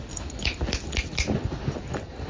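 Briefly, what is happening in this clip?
Small dog digging and nosing at bedcovers, the fabric rustling.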